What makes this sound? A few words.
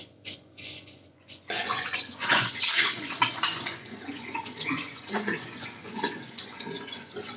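razor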